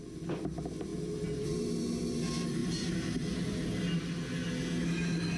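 Bandsaw running with a steady motor hum while its blade cuts through a log section with the bark on; the rougher cutting noise builds about one and a half seconds in.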